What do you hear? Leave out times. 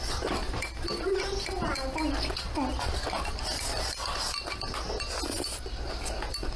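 Eating utensils clicking and clinking against a bowl during a meal: many small, quick, irregular ticks, with a steady low hum underneath.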